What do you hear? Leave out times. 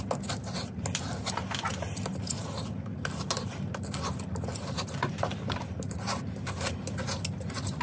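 Utility knife cutting and scraping the old, crumbling rubber sole away from a boot, in a quick series of short, sharp scraping strokes.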